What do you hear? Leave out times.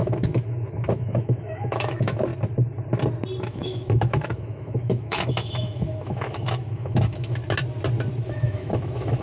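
Screwdriver working the centre screw of a top-loading washing machine's plastic pulsator to unscrew it: irregular sharp metal clicks, knocks and scrapes, over a steady low hum.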